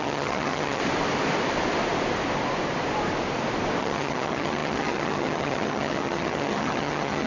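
Sea surf washing onto a rocky coral shore, a steady rush of breaking waves.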